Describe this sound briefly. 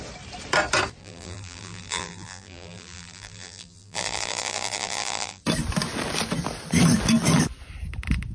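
Irregular clinks, knocks and scrapes of hard objects being handled.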